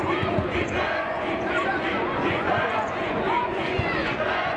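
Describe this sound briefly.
Girls' basketball game in a large arena: the ball bouncing on the hardwood court amid steady crowd noise and shouting voices.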